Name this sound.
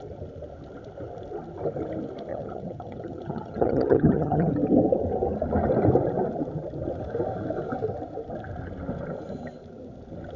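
scuba bubbles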